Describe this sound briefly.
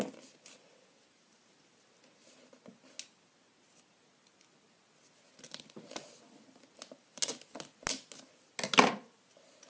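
Scissor tip scraping and clicking inside the plastic barrel of a mechanical pencil, clearing it out.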